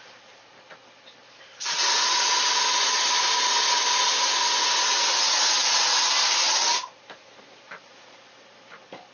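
A loud, steady hiss with a thin steady tone in it, starting suddenly about one and a half seconds in and cutting off abruptly about five seconds later.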